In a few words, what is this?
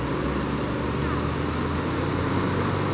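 car engine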